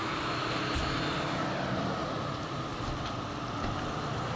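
SUVs rolling slowly across a concrete yard: a steady low engine and tyre noise, with a single thump about a second in.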